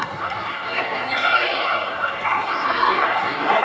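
Several voices shouting and calling out at once, overlapping and rising and falling in pitch, as at a football match during open play.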